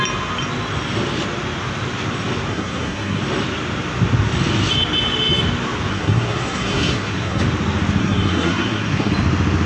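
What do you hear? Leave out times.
Arihant vertical key cutting machine running steadily as its cutter mills a duplicate key blank, with a few short clicks and knocks as the key and levers are handled. Traffic noise and occasional horn toots sound in the background.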